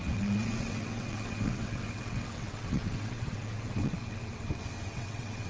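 JCB 426e wheel loader's diesel engine running steadily at a low, even hum, with a thin high whine over it and a few dull knocks.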